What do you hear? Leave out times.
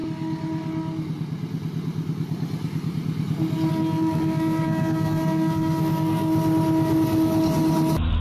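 CC 203 diesel-electric locomotive approaching, its engine growing steadily louder.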